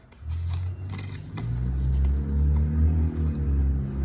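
A low, steady engine-like drone starts about half a second in and grows louder. It is a motor or engine running in the background.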